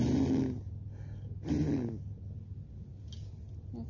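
Two short, breathy vocal sounds from a person close to the microphone, one at the start and one about two seconds in.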